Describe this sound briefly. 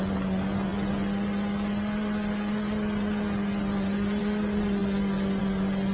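Quadcopter's electric motors and spinning propellers heard from the craft's own onboard camera: a steady buzzing hum.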